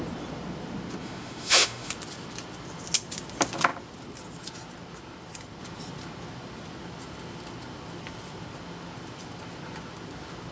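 Blue painter's tape being ripped and stuck down by hand: one loud rip about two seconds in, then a few shorter rips and crackles over the next two seconds. After that only a steady low hum remains.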